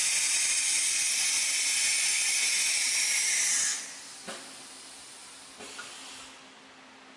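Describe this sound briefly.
Compressed air hissing at the spindle of a CNC engraving machine as it changes tools at its tool rack: a few short puffs.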